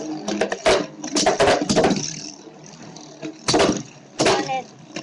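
Two Beyblade Metal Fusion spinning tops whirring in a plastic stadium, clacking sharply against each other and the stadium wall again and again, the knocks coming in irregular clusters.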